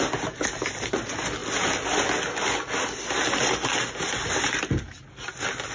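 Crinkly rustling and light scraping of a parcel being handled: a plastic-wrapped bundle slid out of a cardboard shipping box, with many small crackles. It quiets briefly about five seconds in.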